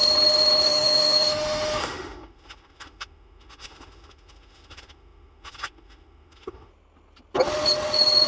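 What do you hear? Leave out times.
Old metal lathe running while a boring tool cuts inside a bronze bush, making a steady whine.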